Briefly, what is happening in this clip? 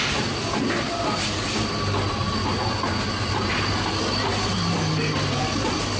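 Open restaurant kitchen noise: a steady low hum of equipment and ventilation, with scattered light clicks and clinks of kitchen work.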